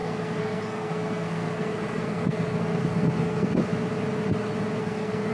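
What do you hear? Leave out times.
Engine of a field picking machine running steadily with a constant hum.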